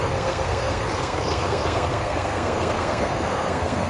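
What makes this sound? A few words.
river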